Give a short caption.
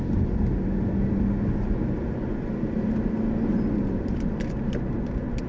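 A car driving steadily along an open road, heard from inside: a constant low rumble of engine and tyres. Three short whooshes come through.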